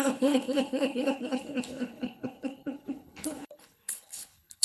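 A woman laughing hard in a rapid run of short "ha" pulses for about three and a half seconds, then a few short sharp clicks near the end.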